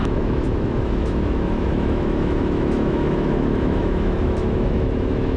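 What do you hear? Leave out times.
Motor scooter engine running as the scooter pulls away and rides steadily down a street, a steady hum over a heavy low rumble of wind on the microphone.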